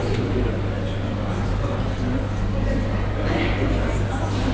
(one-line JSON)
{"title": "budapest, cafe central, indoor atmo", "description": "inside one of the famous traditional cafe places - here the central káveház\ninternational city scapes and social ambiences", "latitude": "47.49", "longitude": "19.06", "altitude": "122", "timezone": "Europe/Berlin"}